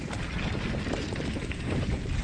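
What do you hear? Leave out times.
Wind buffeting a camera microphone on a mountain bike riding fast down a dirt trail, mixed with the tyres rolling over dirt and rock.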